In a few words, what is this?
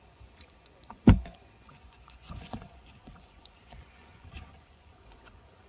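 saw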